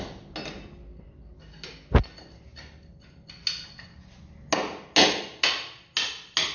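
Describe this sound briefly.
Iron electric-fence bracket being tapped down into a hole drilled in the tiled top of a wall, with a few scattered knocks and one sharp knock.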